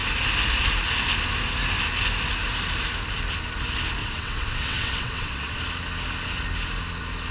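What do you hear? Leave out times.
ATV engine running under way on a gravel track, with wind buffeting the microphone and tyre noise from the loose gravel.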